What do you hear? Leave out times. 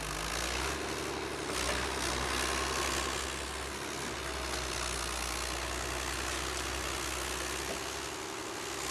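Crawler bulldozer's diesel engine running steadily as the dozer pushes soil and brush.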